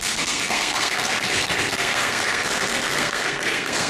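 An audience applauding: many hands clapping densely and steadily.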